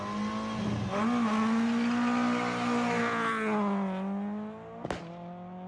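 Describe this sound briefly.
Citroën hatchback rally car's engine revved hard and held high as it launches from the stage start and pulls away.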